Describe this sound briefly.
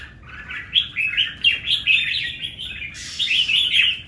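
Red-whiskered bulbuls singing.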